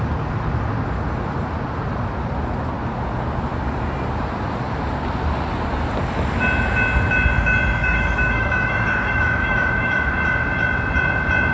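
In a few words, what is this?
crossing bell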